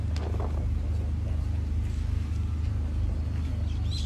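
Steady low mechanical hum, like an engine running, with a faint click about half a second in and a few high chirps near the end.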